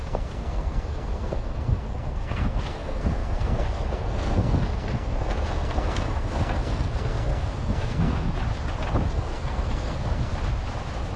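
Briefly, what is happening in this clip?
Wind buffeting the microphone: a loud, steady low rumble with constant crackling gusts.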